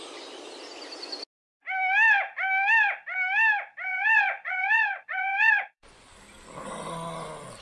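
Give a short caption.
A run of different animal sounds with cuts between them. First a blue-and-gold macaw squawks in short calls.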